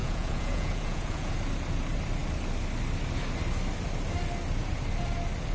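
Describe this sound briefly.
Large bus engines idling at close range: a steady low rumble with traffic noise over it.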